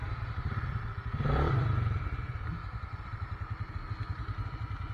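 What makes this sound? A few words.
ATV engine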